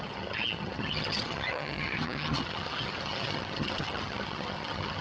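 Soft rustling and scraping among dry debris, with a low hum that stops about one and a half seconds in and a single sharp knock a little before four seconds in.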